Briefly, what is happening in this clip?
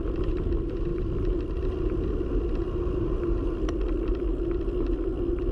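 Steady wind rumble on an action camera's microphone with tyre hum from a mountain bike descending fast on asphalt, broken now and then by sharp knocks from bumps and potholes in the road.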